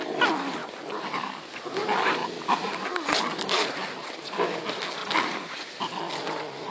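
Eight-week-old Belgian Malinois puppies growling in rough play as they wrestle and mouth at a person's legs, with short, irregular growls and yips.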